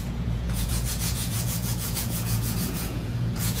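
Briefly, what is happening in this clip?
Handheld nail file rasping back and forth over an acrylic nail in quick, even strokes, with a few brief pauses. This is the hand-filing that evens out the base of the nail.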